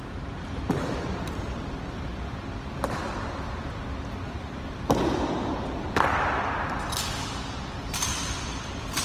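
An honour guard's drill on a stone floor: a few sharp stamps and clacks from boot heels and rifle that ring through the large hall, then three brighter metallic clicks about a second apart.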